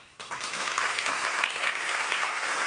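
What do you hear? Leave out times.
The band's last chord rings away into a brief hush with a few faint clicks.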